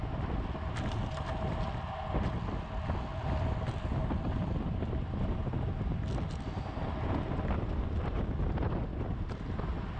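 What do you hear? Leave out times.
Heavy wind noise buffeting the microphone of a camera on a racing bicycle at speed, with a thin steady tone underneath and a few sharp clicks.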